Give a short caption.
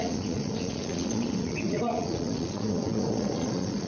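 Steady high-pitched drone of insects, likely crickets.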